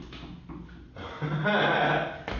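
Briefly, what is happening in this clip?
Bare-knuckle or wrapped-hand punches slapping a small inflated Ringside double end bag, a quick irregular run of sharp hits, the first the loudest, as the bag snaps back on its cords.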